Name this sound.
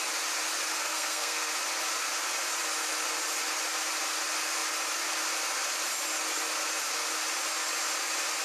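table saw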